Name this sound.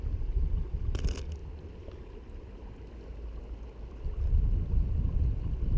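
wind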